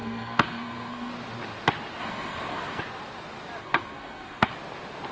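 Five sharp knocks, roughly a second apart, over steady background noise.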